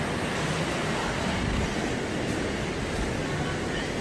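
Steady rushing outdoor noise with an uneven low rumble underneath, level throughout.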